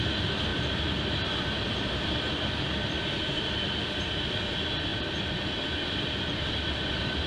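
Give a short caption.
Freight train of tank cars rolling past on the tracks: a steady, loud rumble of wheels on rail, with a steady high-pitched whine over it.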